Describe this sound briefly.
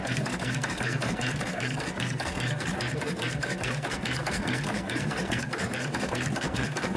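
Vintage stationary engines running steadily, with a fast, even beat and no change in speed.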